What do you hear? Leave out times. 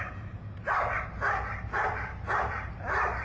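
Dog barking at a helper with a bite sleeve in Schutzhund protection work.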